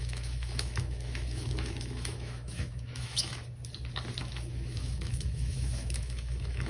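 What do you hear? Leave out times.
Dried chunks of Comet cleanser powder crumbling between fingers, crumbs and dust pattering down onto a heap of powder in irregular soft crackles, over a steady low hum.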